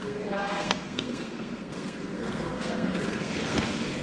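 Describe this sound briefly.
Indistinct voices of people talking, growing steadily louder, with footsteps on a concrete corridor floor.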